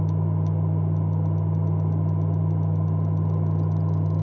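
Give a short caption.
A steady, unchanging low droning hum with faint higher tones above it, typical of a horror-film score drone.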